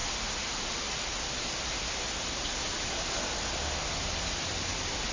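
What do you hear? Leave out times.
Water-curtain fountain: columns of water droplets falling from a bar of nozzles into the shallow basin below make a steady hiss.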